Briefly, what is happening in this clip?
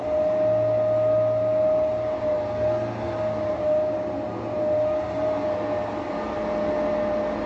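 Bagless upright vacuum cleaner running on carpet: a steady motor whine over rushing air, swelling and easing slightly as it is pushed back and forth.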